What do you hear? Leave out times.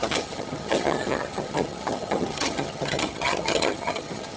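Irregular light metallic clicks and taps from handling a double flare tool's clamping bar and tightening it onto a steel brake line.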